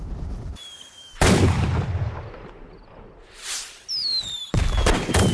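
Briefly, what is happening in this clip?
Fireworks: a low steady rumble.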